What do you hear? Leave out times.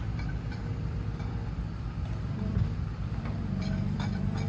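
Forestry forwarder's diesel engine running steadily while its hydraulic crane swings the grapple, a higher tone coming and going as the crane works. A few sharp knocks break in.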